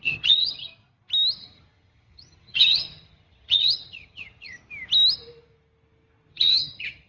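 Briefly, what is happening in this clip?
Cucak keling songbird singing a repertoire of female oriental magpie-robin calls.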